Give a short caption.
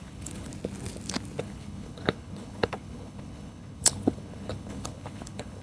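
Close-miked chewing of a hot dog sandwich, soft bread and sausage, with irregular sharp mouth clicks scattered throughout.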